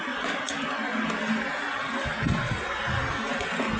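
Small three-blade homemade ceiling fan running faintly at its third speed setting, with a few light clicks and a soft low thump about halfway through.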